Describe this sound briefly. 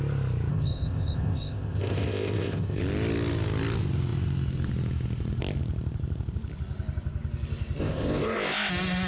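Mini dirt bike engines running under a steady low drone.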